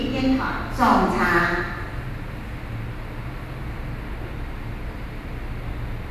Station hall, Sony PCM D50+ Soundman OKM II